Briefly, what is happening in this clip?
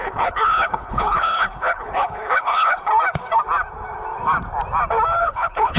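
A dense, continuous chorus of goose honking.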